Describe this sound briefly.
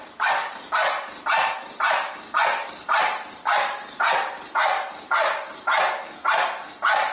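A protection-training dog on a leash barking at a helper who holds a bite pillow.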